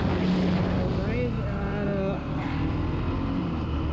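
Bajaj Pulsar NS200's single-cylinder engine running at high revs at top speed, under a loud rush of wind on the microphone. The level dips slightly a little past the halfway point.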